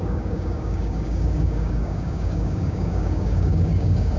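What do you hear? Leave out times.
A vehicle engine running with a steady low rumble.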